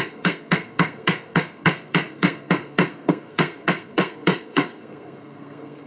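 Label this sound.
hammer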